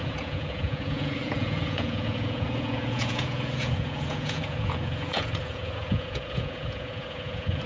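A motor running steadily in the background, a low rumble with a constant hum, with scattered light clicks and one sharp click a little past halfway.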